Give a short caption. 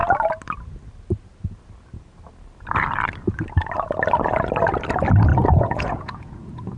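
Underwater bubbling and gurgling in two stretches.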